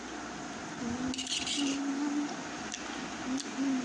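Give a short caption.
A steel spoon clicking and scraping against a steel plate of instant noodles, with chewing and slurping in between.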